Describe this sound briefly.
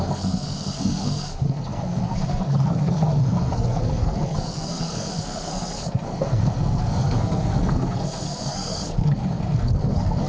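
Scuba diver breathing through a regulator underwater.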